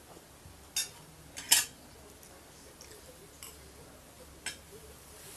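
Metal spoons clinking and scraping against ceramic plates while eating: about five sharp clinks, the loudest a little past a second in, over a low steady hum.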